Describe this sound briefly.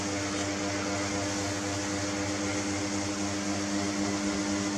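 A steady mechanical hum with several fixed tones, like a room fan or air conditioner running.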